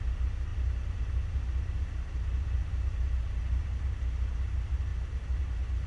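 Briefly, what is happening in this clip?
Off-road vehicle's engine idling while stopped, a steady low rumble with no revving.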